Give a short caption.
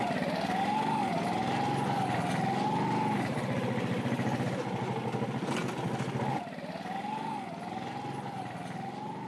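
Small motorcycle engine running as it pulls away down a bumpy dirt lane.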